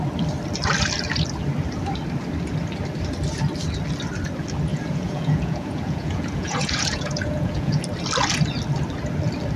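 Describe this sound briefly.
Shallow river water lapping steadily at the shore, with short intermittent splashes as Canada geese dabble their bills in the water.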